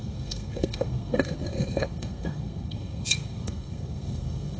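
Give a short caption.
A walking cane used as a hammer, knocking something into place: a run of irregular light clinking taps.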